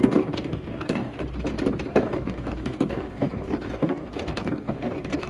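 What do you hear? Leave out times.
Rain falling on a Mercedes car, heard from inside the closed cabin: a dense, steady patter of many small drops.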